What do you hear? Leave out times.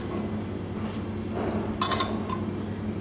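La Cimbali espresso machine.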